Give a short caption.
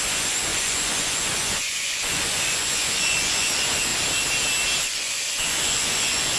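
Handheld angle grinder grinding the steel of an old saw blade, a steady high whine over a loud grinding hiss. The grinding noise thins briefly a couple of times.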